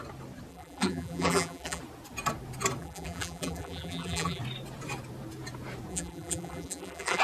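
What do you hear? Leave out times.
Scattered light clicks and taps.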